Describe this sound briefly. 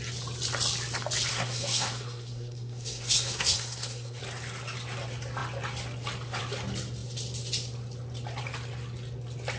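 Water sloshing and splashing in short irregular bursts over a steady low hum.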